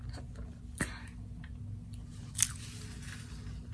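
A person chewing a mouthful of pancakes, with a few short sharp clicks, the loudest about a second in, over a low steady hum.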